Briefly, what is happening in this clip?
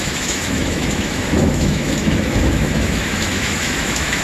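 Heavy thunderstorm downpour hissing steadily, with thunder rumbling low.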